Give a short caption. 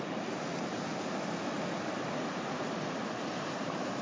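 Ocean surf washing onto a beach: a steady rush of breaking waves and wash, with no bird calls heard.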